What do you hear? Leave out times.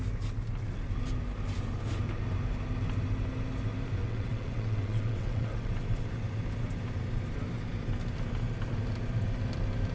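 Engine and road noise heard inside a moving minibus, a steady low rumble.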